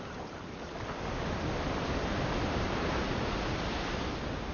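Ocean surf breaking over coastal rocks: a steady rush of waves that swells about a second in, holds loud through the middle and eases off near the end.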